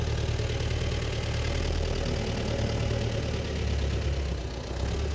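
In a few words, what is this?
tractor engine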